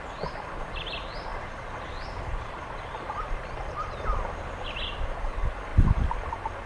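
Short, high rising bird chirps about once a second over a steady forest background hiss, with softer lower chirps in the middle. A low rumble of wind on the microphone comes about five and a half seconds in.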